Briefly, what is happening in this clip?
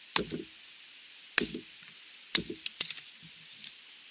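Wetterlings Bushman axe splitting thin sticks of wood against a log: two light taps.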